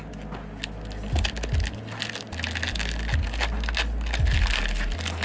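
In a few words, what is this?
foil wrapper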